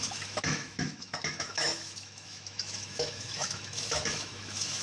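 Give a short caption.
Washing up at a kitchen sink: tap water running and splashing, with dishes and utensils clinking against each other and the basin.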